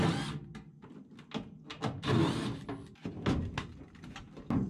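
Sheet-metal parts of a Carrier gas furnace's blower compartment being handled and pulled loose: a run of sharp metal knocks, clunks and scrapes, the loudest about two seconds in.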